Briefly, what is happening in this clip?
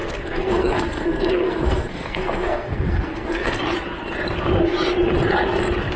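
Voltbike Enduro electric mountain bike's motor whining at a steady pitch under way on a bumpy trail, with frequent rattles and knocks from the bike going over bumps.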